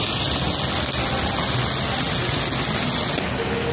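Chicken and green peppers sizzling in a hot wok as they are stir-fried: a steady frying hiss, with one brief tap about three and a half seconds in.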